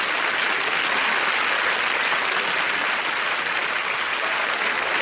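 Large studio audience applauding, a steady even clapping that holds for the whole stretch.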